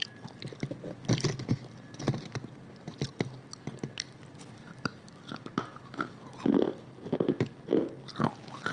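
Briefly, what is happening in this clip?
Close-miked eating.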